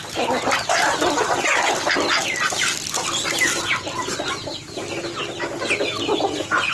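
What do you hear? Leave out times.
Mixed flock of chickens and ducks feeding on scattered rice: hens clucking, with many quick taps and clicks of beaks pecking grain from the dirt throughout.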